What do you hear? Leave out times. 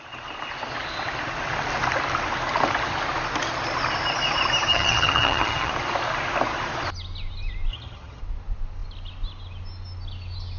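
Outdoor ambience with wild birds chirping and giving short, rapid high trills over a steady hiss.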